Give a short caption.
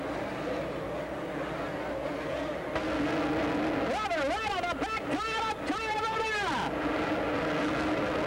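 Two-stroke motocross bikes racing, their engines revving up and down in repeated bursts of rising and falling pitch over a steady background din.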